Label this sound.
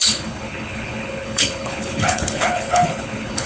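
eating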